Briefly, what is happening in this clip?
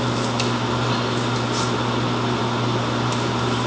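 Kitchen scissors snipping a food package open, a few faint sharp snips, over a steady low hum.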